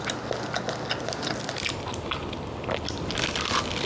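Close-up chewing of soft, chewy rice paper salad (bánh tráng trộn): a run of small, irregular mouth clicks and smacks.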